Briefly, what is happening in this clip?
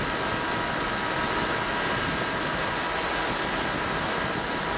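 Firstar 2000 RC motor glider in flight, heard through its onboard camera: a steady rush of wind noise with several thin steady tones and a wavering high whine over it.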